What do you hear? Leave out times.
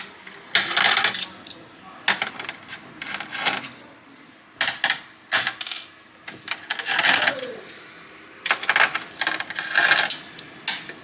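A screwdriver backs small screws out of a steel chassis shield, with irregular metallic clicks, scrapes and clatters as the screws come loose and are set down.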